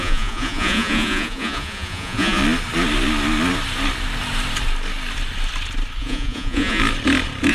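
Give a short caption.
2014 Honda CRF450 motocross bike's single-cylinder four-stroke engine, heard from the rider's helmet, revving up and shifting again and again, each run a rising pitch.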